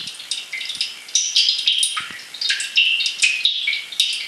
Soundscapes > Indoors
Heater Waterdrops ContactMic
Waterdrops inside my heater. Recorded with a Contact Microphone and a Tascam Recorder. Editing: EQ and Compression.
Heater, Droplets, Water, Drops, Contact, ContactMicrophone